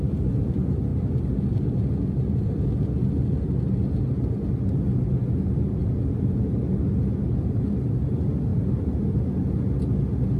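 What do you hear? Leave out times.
Steady, deep cabin noise of an Embraer E175 jet in its climb after takeoff: the GE CF34 turbofan engines and rushing air heard from a seat over the wing.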